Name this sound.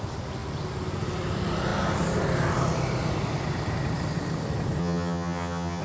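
traffic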